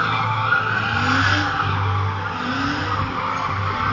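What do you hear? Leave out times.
A drifting car's tyres squealing through a long skid, while its engine revs up again and again.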